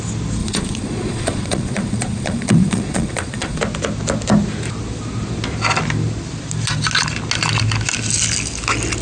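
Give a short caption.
Small plastic containers handled and opened by hand over a glass baking dish, giving scattered clicks and taps. There are bursts of rustling and pattering as sequins and beads are poured in.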